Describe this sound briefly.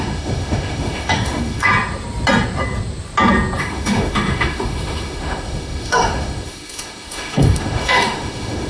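Irregular clicks, taps and light metal clatter of hand tools and small steel parts being handled during reassembly work on a tractor engine.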